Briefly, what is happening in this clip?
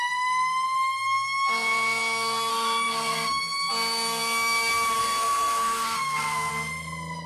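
Fire apparatus diesel engines idling.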